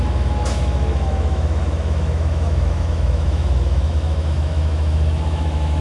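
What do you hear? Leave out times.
Heavy diesel engine of a Mitsubishi Fuso tanker truck running with a steady low drone while the truck, unable to make the steep climb, is held on the grade.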